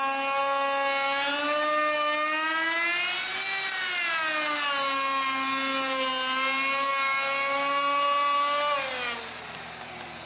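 Single-speed D-handle router cutting an edge profile along a wooden board: a high motor whine that sags in pitch as the bit bites, rises briefly near the middle, sags again, then winds down when it is switched off about nine seconds in.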